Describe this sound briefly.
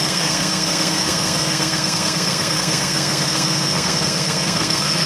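Compressed air hissing with a steady high whistle through a dial-gauge air chuck into a Jeep tire, fed by an engine-driven Sanden AC compressor converted for onboard air. The engine runs underneath, held at about 2,000 RPM to drive the compressor.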